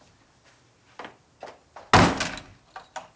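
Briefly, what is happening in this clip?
Footsteps on a tiled floor and an apartment front door being worked.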